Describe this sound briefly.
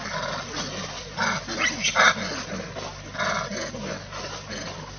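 Macaques calling.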